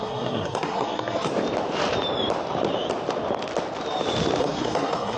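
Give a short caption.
A dense barrage of fireworks: continuous crackling with frequent sharp bangs.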